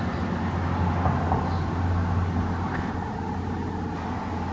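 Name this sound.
vehicle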